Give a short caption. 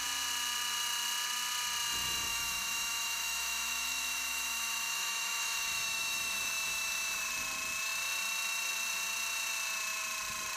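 Onboard motor whine and propeller noise of a small remote-controlled aircraft carrying the camera, a steady high-pitched drone whose pitch dips and recovers slightly a few times as it hovers.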